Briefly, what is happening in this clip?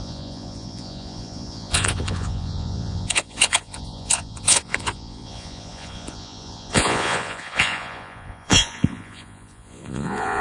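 Metallic clicks of a rifle being handled and loaded.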